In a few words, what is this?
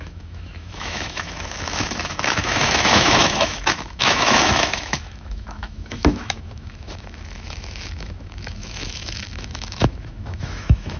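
pastry wrapper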